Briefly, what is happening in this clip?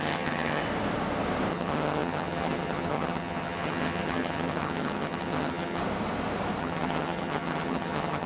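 Loud, steady engine-room machinery din: a dense mechanical rumble with a fast flutter in the low end.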